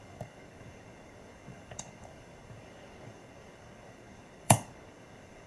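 Small metallic clicks from the pin-tumbler core of a Master Lock 410 LOTO padlock being single-pin picked with a hook pick under light tension: two faint ticks, then one sharp click near the end as a pin sets.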